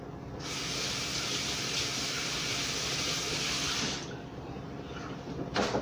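Kitchen tap running for about three and a half seconds while hands are washed, then turned off. A brief, louder sound follows near the end.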